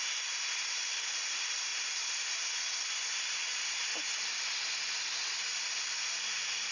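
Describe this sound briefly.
Handheld electric heat gun blowing, a steady, even hiss of hot air, heating PVC electrical conduit to soften it.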